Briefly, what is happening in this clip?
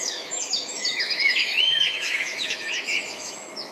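A dense chorus of many small birds chirping and trilling at once.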